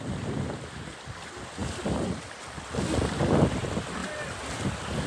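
Shallow rocky mountain stream rushing, with water being splashed by hand in irregular surges, the loudest about three seconds in, and wind buffeting the microphone.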